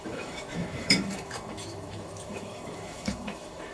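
Cutlery clinking lightly against a plate while eating: a few scattered clicks, the clearest about a second in, over a faint steady hum.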